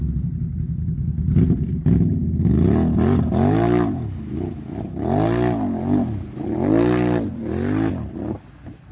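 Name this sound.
ATV engine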